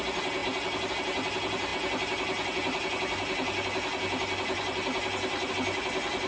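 Caterpillar 3208 V8 marine diesel running just after a first start, with an uneven low beat: it is firing on only a couple of cylinders because air is still in the fuel lines after the injectors were refitted.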